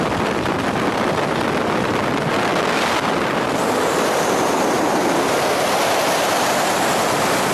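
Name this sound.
wind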